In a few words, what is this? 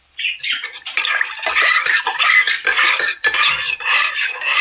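spoon stirring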